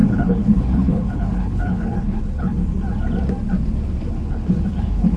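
Jeep Gladiator crawling over a rocky dirt trail, heard through a GoPro mounted on its bumper: a steady low engine drone with the very noisy bumper knocking and rattling over the bumps.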